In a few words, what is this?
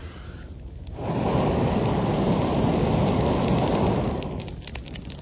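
fire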